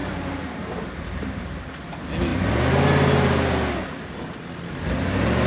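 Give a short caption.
A lifted Jeep Grand Cherokee's engine revs under load as it crawls up a steep rock slope, in three surges that rise in pitch and ease off.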